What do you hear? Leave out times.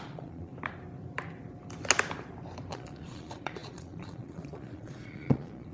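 Plastic water bottle handled while drinking and having its cap screwed back on: scattered faint crinkles and sharp clicks.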